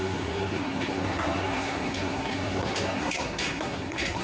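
Steady low hum with scattered light clicks and knocks from a bicycle being wheeled and handled.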